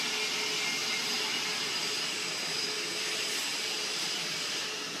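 Steady mechanical whir of running machinery with a faint low hum underneath.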